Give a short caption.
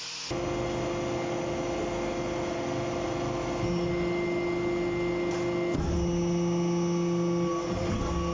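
A handheld power tool runs with a steady high whir as it polishes a copper hot-pot lid.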